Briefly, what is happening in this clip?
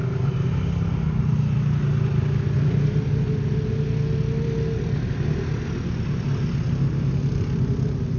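A vehicle's engine running steadily under way, a constant low hum with road noise.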